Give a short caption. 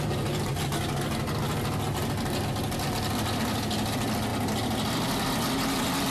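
McLaren Can-Am race car's V8 engine running loud and steady at idle.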